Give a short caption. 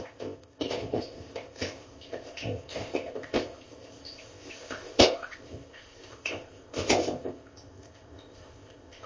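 Rummaging through an open refrigerator: irregular knocks, clunks and rustling as food containers and packages are shifted about on the shelves and in the bottom drawer.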